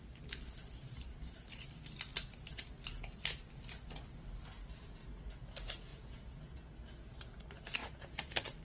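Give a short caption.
Adhesive craft vinyl and clear transfer tape being handled and peeled from their backing, with scattered, irregular crackles and clicks of the plastic sheet.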